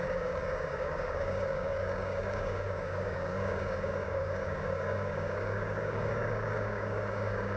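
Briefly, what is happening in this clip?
Blade 350 QX quadcopter's electric motors and propellers whirring loudly and close, heard from the GoPro it carries.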